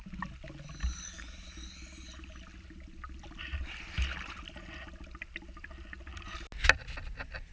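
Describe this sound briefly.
Scuba breathing heard through an underwater camera housing: irregular hissing bursts and rumbling gushes of exhaled bubbles from a diver's regulator.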